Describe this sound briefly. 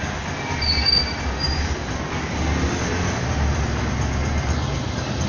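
Bajaj Platina 100's single-cylinder four-stroke engine idling with a steady low rumble.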